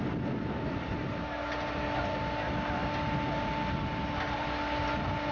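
Altec utility bucket truck's engine and boom hydraulics running: a steady drone with a steady high whine over it.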